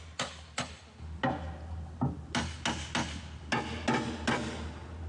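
About a dozen hard knocks of someone banging on the boat, unevenly spaced over four and a half seconds, each with a short ring. The loudest come in the middle and near the end.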